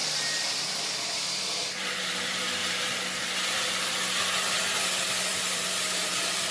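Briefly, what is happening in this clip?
Large diamond circular saw blades of a stone block cutter grinding through a stone block under a water spray: a steady hissing grind over a constant motor hum.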